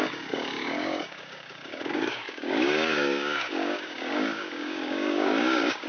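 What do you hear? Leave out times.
KTM dirt bike engine revving up and down as it is ridden along a rough trail, the pitch rising and falling again and again. Clatter and knocks come from the bike working over rough ground.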